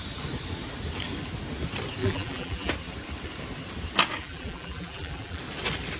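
Wood fire grilling fish, with scattered sharp crackles and pops over a steady hiss. A few brief high chirps sound in the background.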